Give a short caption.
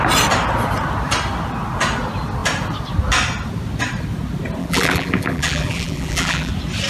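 Kitchen knife chopping lettuce and slicing cucumber on a round wooden chopping block: irregular sharp knocks of the blade striking the wood.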